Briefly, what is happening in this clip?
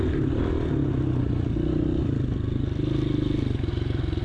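Honda CRF230F's air-cooled single-cylinder four-stroke engine heard from the saddle, revving up and dropping back again and again as it is ridden up a gravel hill climb.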